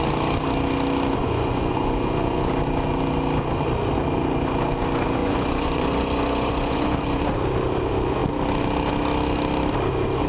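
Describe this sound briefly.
Harley-Davidson Iron 883 Sportster's air-cooled V-twin running through an aftermarket Guerrilla exhaust, heard from the saddle while riding.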